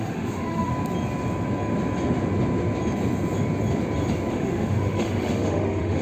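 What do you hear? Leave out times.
Tatra T5C5K tram running on its rails.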